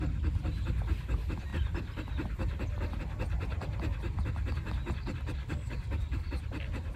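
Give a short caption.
Dog panting steadily with quick, even breaths.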